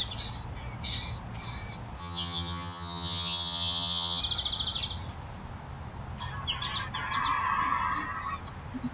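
Small songbirds calling at a seed feeder: scattered short high chips, then a loud, rapid buzzy rattle lasting about two seconds starting around two and a half seconds in, and a few more chips near the end, over a low steady background rumble.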